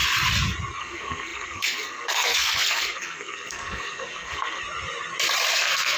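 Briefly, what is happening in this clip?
A spoon scraping and clinking against a metal bowl as sliced ginger, coated in spices and lemon juice, is stirred and tossed.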